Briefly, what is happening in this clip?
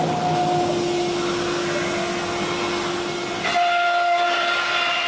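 CNC router spindle whining.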